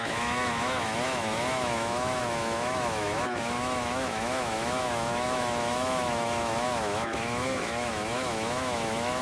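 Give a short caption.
Large two-stroke chainsaw running under load while ripping lengthwise through soft pulai (kayu susu) wood, its engine pitch wavering up and down repeatedly as the chain cuts.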